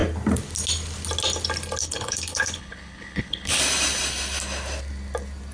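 A bathroom basin tap is opened with the mains supply cut off. A thin trickle spatters irregularly into the ceramic sink, and about three and a half seconds in there is a short hiss from the tap. It is only the water left in the pipe running out.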